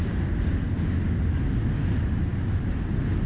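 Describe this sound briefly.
A New York subway train running over the steel Manhattan Bridge, heard from inside the car: a loud, steady rumble of wheels on rail, with a few faint clicks.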